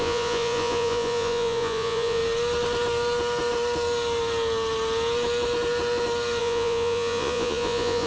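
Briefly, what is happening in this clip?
Motorcycle engine held at high, steady revs through a long wheelie.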